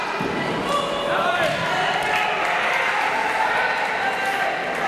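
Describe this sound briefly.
Indistinct voices of several people calling out, echoing in a large sports hall.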